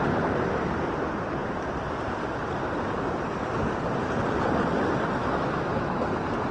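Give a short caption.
Sea waves breaking and washing against a rocky breakwater.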